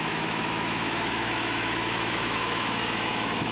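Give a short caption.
New Holland 4710 tractor's three-cylinder diesel engine running under load as it pulls a loaded sand trailer up a rutted dirt track, its pitch shifting up and down a few times.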